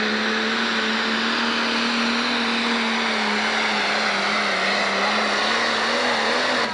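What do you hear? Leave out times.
Turbocharged diesel engine of a red International pro stock pulling tractor running flat out under load down the track, one steady loud note with heavy turbo and exhaust rush.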